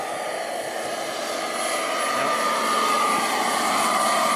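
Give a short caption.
Radio-controlled scale Huey (Bell UH-1) model helicopter flying past, its motor giving a steady high tone over the rotor noise.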